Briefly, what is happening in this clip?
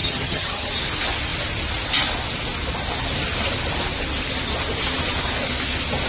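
Milk squirting from a cow's teats into a small steel cup during hand milking: a steady spraying hiss, with a few sharp clinks.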